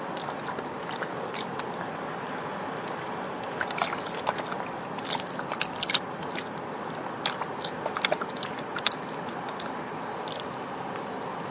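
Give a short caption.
Shallow sea water lapping and washing against a rocky shore, a steady wash of sound.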